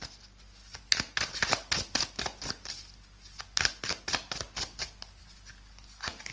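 A deck of tarot cards being shuffled by hand: quick runs of crisp card flicks and snaps, broken by short pauses.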